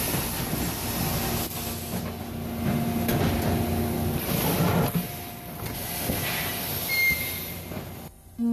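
Thermoforming-plant machinery running, a steady loud mechanical whir with a hiss of air. Shortly before the end the machine noise drops away and a steady buzzing hum starts.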